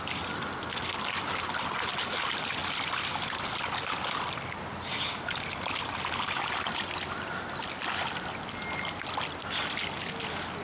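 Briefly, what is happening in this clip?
A pit bull splashing and sloshing through a shallow muddy puddle.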